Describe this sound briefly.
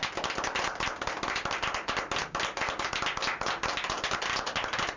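Several people applauding, a dense run of overlapping hand claps that keeps up steadily.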